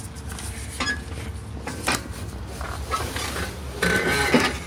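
Scattered small clicks, taps and rustles of gloved hands handling the spark plug wire and boot on the engine, with a louder burst of scraping and clicking about four seconds in.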